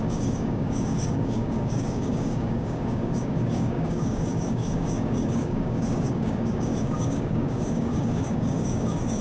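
Marker pen writing on a whiteboard: faint, short, irregular squeaky strokes one after another as letters are formed.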